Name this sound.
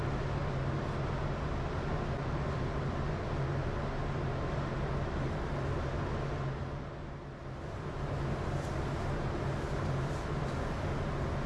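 machinery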